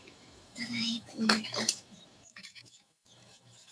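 Mostly quiet video-call audio with a few faint, brief voice sounds about one to two seconds in, followed by a few soft clicks.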